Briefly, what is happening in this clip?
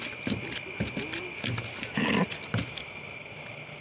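A bluegill flopping on wooden dock boards and being grabbed by hand.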